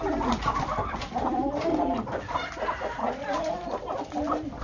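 A flock of hens clucking while they feed, many short calls overlapping one another.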